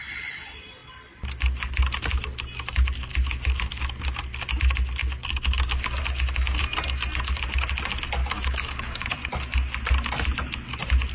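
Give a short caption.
Fast typing on an HP laptop keyboard.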